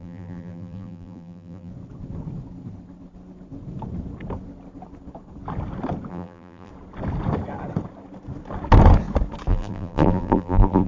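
Knocks and thumps of people moving about and handling gear in a fishing boat, with one very loud thud about nine seconds in, over a low steady hum.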